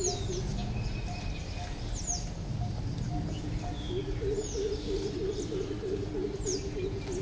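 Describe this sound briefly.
Birds calling outdoors.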